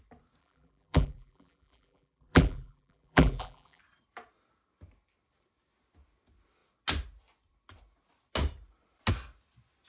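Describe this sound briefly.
Meat cleaver chopping lamb ribs on a wooden stump block: about six heavy chops at uneven intervals.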